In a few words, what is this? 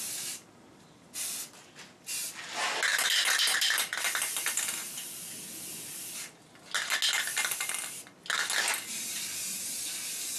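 spray can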